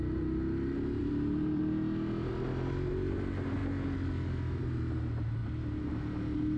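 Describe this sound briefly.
A road vehicle's engine running while on the move, with low road and wind rumble.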